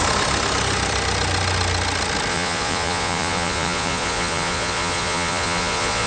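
Mazda SKYACTIV engine idling steadily. A low hum sits under it for about the first two seconds, then fades.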